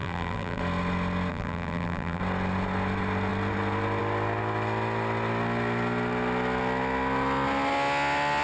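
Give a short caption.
Suzuki SV650 V-twin engine heard from a camera mounted on the bike, with wind rush throughout. Revs climb steadily under acceleration for about half the clip, drop off quickly as the bike slows for a corner.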